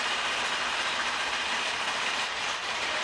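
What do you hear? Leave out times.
Amusement-ride train running along its track: a steady, loud rushing noise.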